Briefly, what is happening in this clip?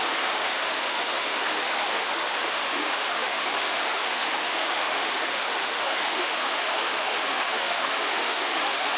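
Shallow creek water running steadily over rocks in a riffle.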